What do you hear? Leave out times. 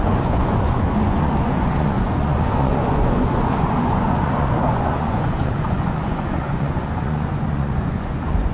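Downtown street traffic running steadily.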